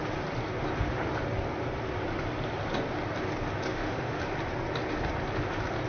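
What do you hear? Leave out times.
Steady rushing noise of a gas stove burner under a simmering pot of taro leaves in coconut milk. A few faint light clicks come in as a spoon stirs the pot.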